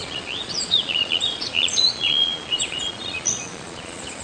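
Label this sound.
bird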